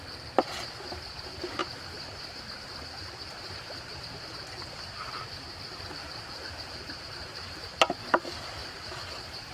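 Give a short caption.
Steady high-pitched drone of insects, with a few sharp clicks and knocks scattered through it.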